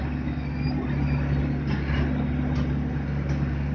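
Heavy diesel engines of a Komatsu excavator and a dump truck running steadily while the excavator swings back from loading, with a few faint clicks.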